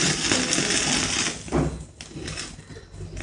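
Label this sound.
grilling meat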